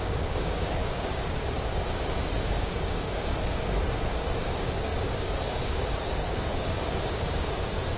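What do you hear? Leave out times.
Steady loud rush of airflow and drone in a two-seat glider's cockpit while it is towed aloft behind a tow plane, an even noise, heaviest low down, that does not change.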